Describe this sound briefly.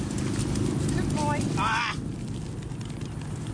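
Steady low rumble of wind on the microphone.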